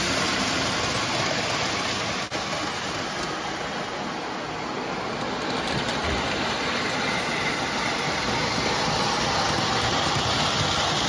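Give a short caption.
O gauge tinplate model train running on three-rail tubular steel track, its wheels rolling steadily.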